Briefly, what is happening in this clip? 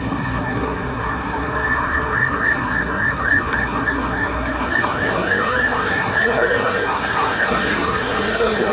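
Ambulance siren growing louder as it approaches, wailing in fast repeating up-and-down sweeps.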